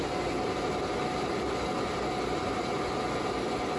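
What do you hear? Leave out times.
Super Tec STC-20 centerless grinder running under power.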